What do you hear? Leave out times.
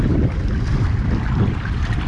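Wind buffeting the microphone, a steady low rumble, over the wash of choppy sea water.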